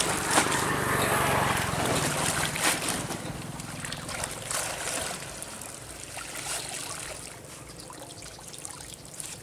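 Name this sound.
water splashing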